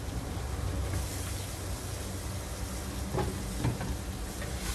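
Chicken gizzards frying in a pan with onion and seasoning, sizzling steadily; the sizzle grows louder about a second in as chopped tomato goes in, and a spoon clinks against the pan a few times while stirring.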